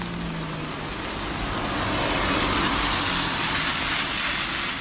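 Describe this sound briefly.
Steady rain on a wet road.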